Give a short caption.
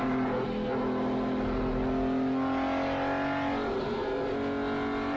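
BMW M1 race car's straight-six engine under hard load, heard inside the cockpit at racing speed. Its pitch climbs in long runs through the gears.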